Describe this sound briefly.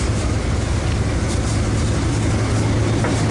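Ex-Conrail GE "Super 7" diesel locomotives drumming steadily as they approach under power with a tank-car train.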